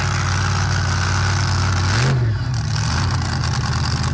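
Pulling pickup truck's engine running loudly at idle, given a short rev that rises and falls about two seconds in, then settling back to a lower, choppier idle.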